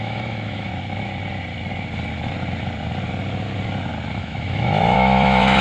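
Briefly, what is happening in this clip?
Backpack brush cutter's engine falls back to idle.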